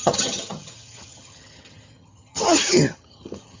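A person sneezing loudly about two and a half seconds in, with a falling sweep of pitch, after a shorter sharp burst right at the start. The sneezing is set off by the pungent fumes of belacan (shrimp paste) frying in the wok.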